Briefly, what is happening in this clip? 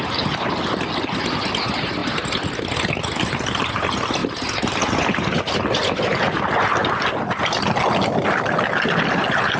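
Wind rushing over the microphone of a moving KTM 1290 Super Adventure S, with the bike's V-twin engine running underneath.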